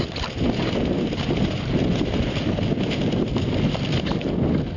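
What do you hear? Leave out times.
Strong gusty wind buffeting a GoPro's microphone.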